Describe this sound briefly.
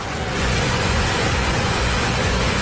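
Claas combine harvester running while its unloading auger pours maize kernels into a trailer: a steady rushing noise over a low engine rumble.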